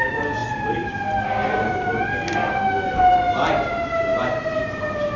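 A siren wailing: its pitch climbs just before the start, then falls slowly and steadily over several seconds. A few short knocks sound near the middle.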